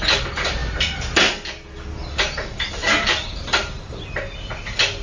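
Scattered metal clanks, clicks and knocks from a shop engine hoist being worked by hand, with one sharp clank about a second in.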